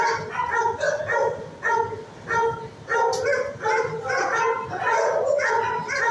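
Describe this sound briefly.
Dogs barking continuously in a shelter kennel block, one bark after another with no pause.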